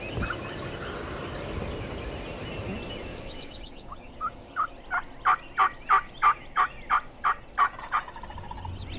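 Wild turkey calling: a steady series of about fifteen short, evenly spaced notes, roughly three a second, starting about four seconds in.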